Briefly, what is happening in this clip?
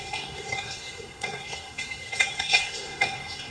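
Swiss cowbells on a grazing herd, clanking irregularly and without pause, several bells of different pitch ringing over one another.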